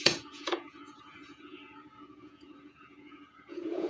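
Plastic drawing instruments being handled on paper: two light clicks within the first second as the set square is set against the ruler, then a short scraping slide near the end.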